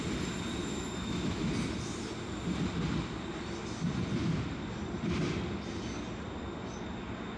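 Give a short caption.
Freight train tank cars rolling past, wheels rumbling and clattering on the rails with a thin wheel squeal. The sound fades as the last car, a covered hopper, pulls away.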